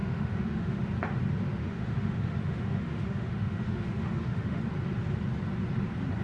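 Steady low rumble of background machinery running in a woodworking shop, with one light tap about a second in.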